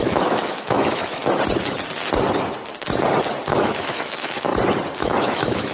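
Firework fountain fired at close range: a steady fizzing hiss with a quick run of sharp pops and crackles, pulsing about twice a second, and now and then a low thud as a shot goes up.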